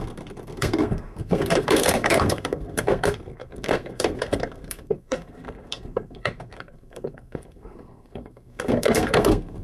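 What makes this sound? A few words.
plastic packaging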